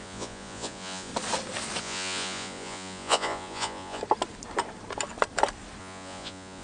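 Irregular small ticks and pops from oil heating in a COCOpan Basic 18 cm iron frying pan on a camp stove. The pops come in a quicker cluster about three and a half to five and a half seconds in, over a faint steady hiss.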